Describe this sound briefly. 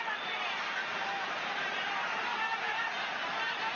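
Boxing arena crowd: a steady hubbub of many voices at once.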